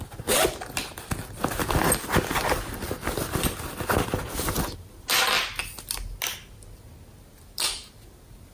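Hands rummaging in a plush fabric pencil case: close rustling and crackling with small clicks of plastic items for several seconds. Then a few sharp clicks, and one loud sharp click near the end as plastic tubes are handled.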